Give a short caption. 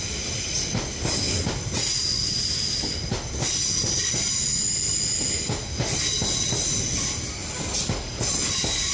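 London Northwestern Railway Class 350 electric multiple unit running alongside the platform, its wheels squealing in several high, shifting tones with sharp clicks and a low rumble underneath, growing louder as it draws close.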